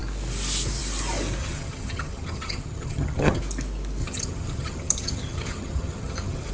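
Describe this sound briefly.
A person quietly eating soup: chewing.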